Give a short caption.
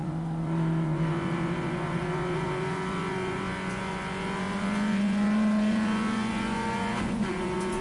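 In-car sound of an Alfa Romeo Twin Spark four-cylinder race car engine under hard acceleration.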